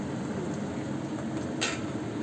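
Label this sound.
simmering soup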